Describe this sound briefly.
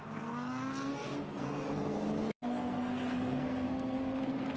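Drift cars sliding through corners: engines revving up and down hard over a continuous screech of tyres skidding and squealing.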